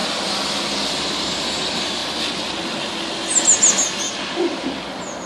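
Van tyres hissing on a wet road as it passes, the hiss fading slowly. About three and a half seconds in, a blue tit gives a quick run of high, falling chirps, with a few fainter ones near the end.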